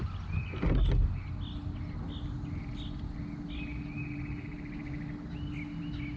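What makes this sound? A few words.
trolling motor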